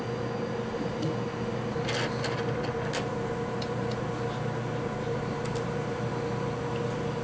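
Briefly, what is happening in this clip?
Light clicks and taps of small metal parts being handled as the handwheel is worked off a Sherline lathe's lead screw, over a steady electrical hum.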